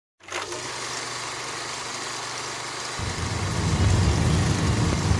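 Road and engine noise inside a moving car's cabin: a steady hiss with a low hum that starts a moment in, joined by a louder low rumble about two and a half seconds in.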